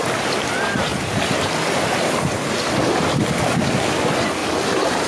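Seaside ambience: small waves lapping steadily at the shore, with some wind on the microphone.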